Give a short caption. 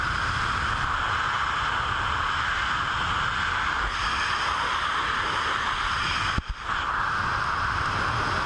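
Freefall wind rushing over a GoPro camera's microphone: loud, steady wind noise.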